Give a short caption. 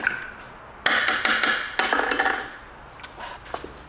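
Water from a hose running into a plastic wash bucket of car shampoo, whipping it into foam.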